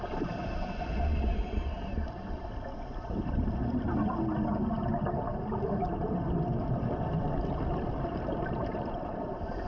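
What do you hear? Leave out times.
Scuba regulator breathing heard underwater.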